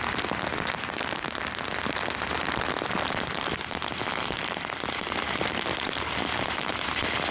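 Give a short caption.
Torrential rain pouring down.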